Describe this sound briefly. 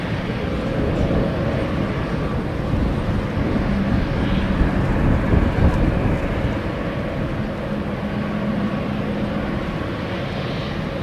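Twin-engine turboprop airliner on final approach and landing.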